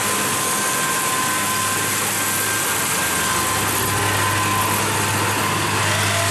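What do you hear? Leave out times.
Kubota DC-70 rice combine harvester's diesel engine running steadily as the machine cuts and threshes rice.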